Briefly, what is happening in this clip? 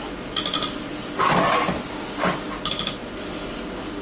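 Quick clusters of clicks from a computer mouse button, each a few clicks in rapid succession, as folders are opened on a desktop Macintosh. They are mixed with a handful of louder clattering knocks on the desk.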